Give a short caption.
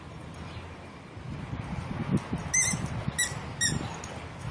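A dog biting a squeaky toy ball, making short high squeaks.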